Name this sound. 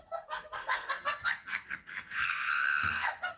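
laughter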